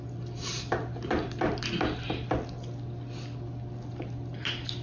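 Knife sawing into a whole rotisserie chicken on a wooden cutting board: a quick run of knocks and scrapes in the first few seconds, then two more near the end.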